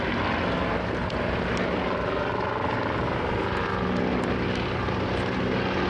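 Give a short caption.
Piston engine and propeller of a World War One replica biplane droning overhead.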